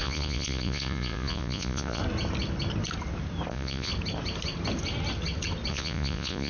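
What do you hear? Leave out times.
Eating by hand: chewing, lip smacks and fingers mixing rice and curry on metal plates, heard as many short clicks.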